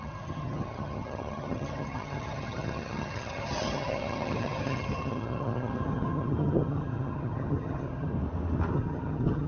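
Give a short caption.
Sheffield Supertram trams.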